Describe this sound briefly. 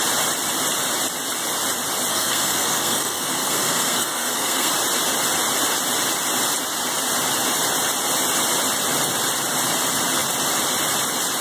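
Rain from a summer storm falling steadily, an even, constant hiss.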